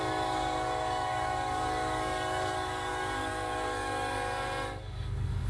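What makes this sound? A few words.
train horn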